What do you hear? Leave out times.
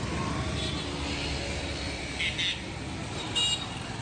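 Busy street traffic: steady engine noise of passing cars and motorcycles.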